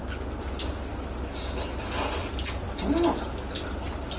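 People eating jjamppong noodles: soft slurps, wet mouth smacks and small clicks of chewing, with a short noisy slurp about two seconds in and a brief murmur just after three seconds, over a faint low hum.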